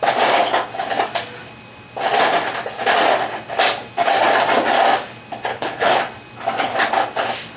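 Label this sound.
metal scraping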